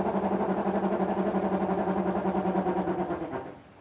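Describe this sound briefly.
Hotpoint NSWR843C washing machine running mid-cycle.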